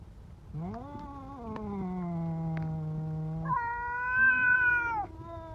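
Cats giving long, drawn-out yowls. A tabby cat makes low calls while licking a squeeze-tube treat, and a louder, higher-pitched cat call comes in the middle.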